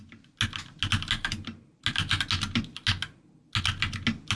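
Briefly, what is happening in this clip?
Typing on a computer keyboard.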